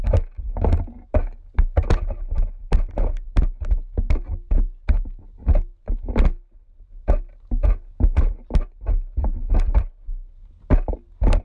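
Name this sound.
emu pecking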